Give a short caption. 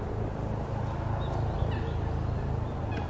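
Outdoor ambience: a steady low rumble with several short, high bird chirps scattered through it.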